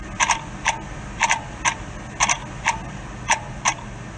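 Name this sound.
clock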